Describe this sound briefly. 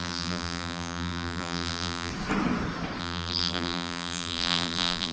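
Wild birds singing and calling over a steady rushing background noise.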